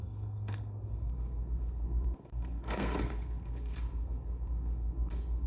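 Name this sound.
picture hanging strips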